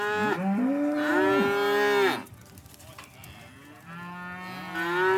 Voe & District Agricultural Show, Voe, Shetland Islands, UK - Cows at the Voe Show
This is the sound of cattle (especially prize-winning bulls) in their pens at the Voe & District Agricultural Show in Shetland. All of the bulls you can hear are from the local area, and many of them have rosettes. I have a feeling - if my memory is right - that the noisiest of the bulls was actually a wee Shetland bull. The Shetland cattle are comparatively small in stature, but make up for this I reckon in noise. Recorded with Naiant X-X microphones and FOSTEX FR-2LE.